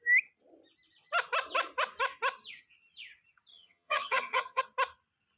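Alexandrine parakeet calling: a short rising whistle, then two runs of rapid repeated harsh calls, about six notes each, at about five a second.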